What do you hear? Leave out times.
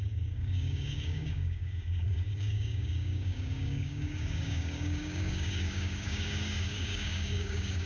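VW Polo G40's supercharged 1.3-litre four-cylinder engine accelerating through the gears, its pitch rising again and again and dropping back at each gear change. Under it, a steady low wind rumble on the bonnet-mounted microphone.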